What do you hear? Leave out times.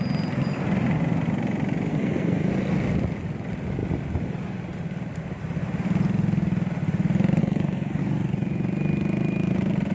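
Small motorcycle engine running steadily while riding in traffic.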